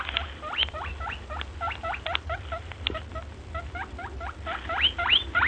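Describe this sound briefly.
An edited-in sound track of rapid, high squeaky chirps in quick clusters over a low steady hum.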